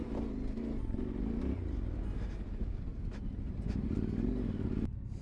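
Yamaha Ténéré 700's parallel-twin engine running at low revs on a rough track, its pitch rising and falling with the throttle. It cuts off suddenly about five seconds in.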